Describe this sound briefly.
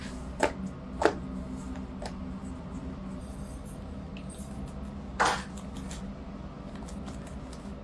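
Steady low machine hum, with a few sharp knocks.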